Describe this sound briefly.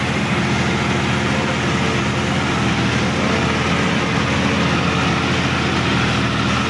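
Sonalika DI-50 RX tractor's diesel engine running steadily under way, heard from the driver's seat, an even drone throughout.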